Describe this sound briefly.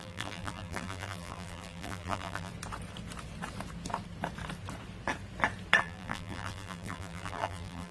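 Stone pestle (ulekan) knocking and scraping in a stone mortar (cobek), crushing a wet sambal terasi paste.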